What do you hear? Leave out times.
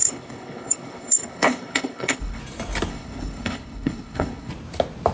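A white spatula scraping and tapping against a stainless steel mixing bowl as flour is stirred into dough, with many irregular sharp clinks.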